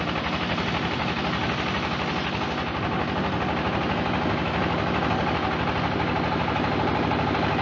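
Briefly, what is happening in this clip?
Large belt-driven band sawmill running steadily with a fast, knocking pulse while its blade saws lengthwise through a big log.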